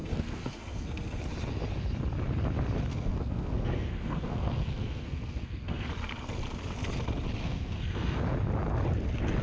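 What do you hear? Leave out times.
Wind rushing over the microphone of a chest-mounted action camera as a full-suspension mountain bike (YT Jeffsy) runs fast down a gravel trail. Tyre noise on the loose surface is mixed with frequent knocks and rattles from the bike over bumps.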